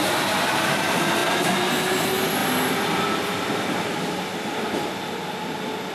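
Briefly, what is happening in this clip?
Berlin S-Bahn electric train pulling out of an underground station.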